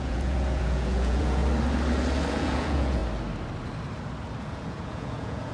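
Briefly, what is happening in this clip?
A motor vehicle passing by.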